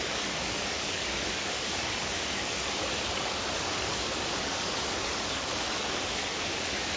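Steady rushing of river water in a gorge: an even hiss that does not change.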